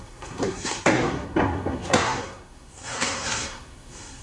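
Steel-framed door clad in cedar shiplap being swung shut against its welded steel frame. Three sharp bangs come in quick succession starting about a second in, the last the loudest, followed by softer noise.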